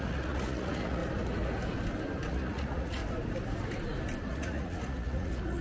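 Busy street ambience: passers-by talking, footsteps clicking on the paving, and a low rumble of traffic.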